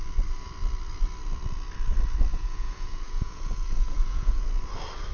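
Wind buffeting the microphone in a snowstorm: a steady, uneven low rumble with a faint steady high tone above it.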